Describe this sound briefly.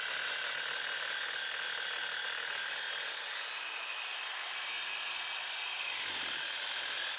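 Evolution EVOSAW180HD metal-cutting circular saw cutting through thick steel section, a steady high-pitched cutting noise under heavy load.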